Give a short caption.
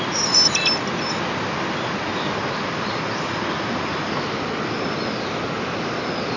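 Motorcycle engine.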